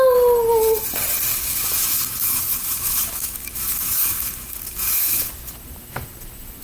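A child's held, slightly falling hum for about the first second, then crinkling and rustling from something being handled close to the microphone for a few seconds, fading out well before the end.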